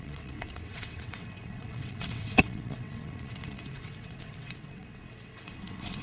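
Sheets of newspaper being handled and folded, with faint scattered rustles and taps, over a low rumble that swells and then fades. A single sharp click about two seconds in.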